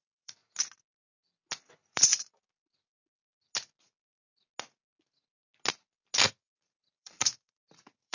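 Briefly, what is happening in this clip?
Electric arc from a homemade salt-water welding machine, its rod striking an iron strip.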